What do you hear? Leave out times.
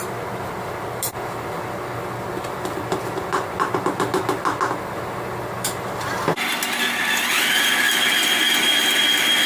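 A few light clicks and taps of a spatula against a glass mixing bowl.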